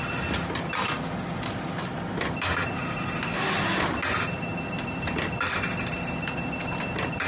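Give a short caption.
Coins dropped one at a time into a small vending machine's coin mechanism.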